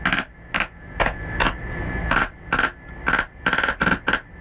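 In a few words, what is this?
hammer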